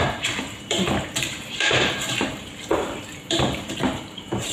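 Wooden spoon stirring rice and lentils in a pot, knocking and scraping against the pot's sides in a string of sharp, irregular knocks, about two a second.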